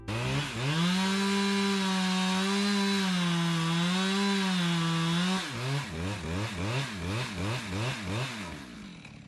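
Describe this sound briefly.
Gas chainsaw cutting firewood at full throttle, its pitch wavering under load.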